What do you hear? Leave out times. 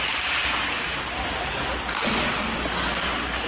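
Ice hockey play: several sharp cracks of sticks striking the puck and ice, over steady rink noise.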